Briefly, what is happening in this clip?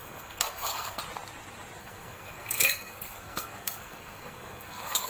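A hand scooping crisp pieces of fried dough off a stainless steel plate into a small steel bowl: scattered short crunchy rustles and light clinks against the metal.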